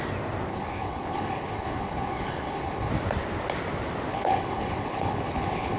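Sharp heel clicks and steps of hard-soled dress shoes on the stone plaza as a ceremonial guard turns and steps off: four crisp clicks over about two seconds, the third the loudest.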